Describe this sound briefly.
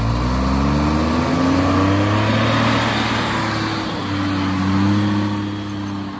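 Timberjack skidder's diesel engine running, its revs dropping and rising again several times, with steady stretches in between.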